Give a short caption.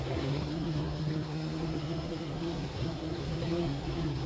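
Electric motors and propellers of a small camera drone in flight, heard close from its onboard camera.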